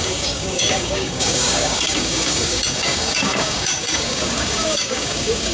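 Uttapams sizzling in oil on a flat griddle (tawa), with a metal spatula and tongs clicking and scraping against the griddle about half a dozen times as they are turned.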